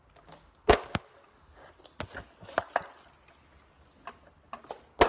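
Partly filled plastic water bottle being flipped and landing with sharp knocks: two loud ones, about half a second in and near the end, with lighter knocks between.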